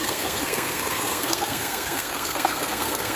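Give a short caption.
Mountain-fed stream running steadily, an even rush of flowing water.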